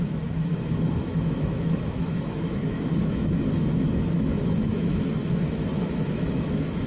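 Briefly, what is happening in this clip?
Passenger train running at speed, heard from an open coach door: a steady rumble of wheels on rails with a low hum.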